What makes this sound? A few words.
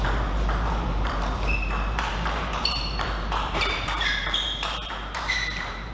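table tennis ball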